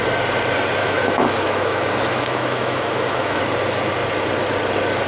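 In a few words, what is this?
silicone mold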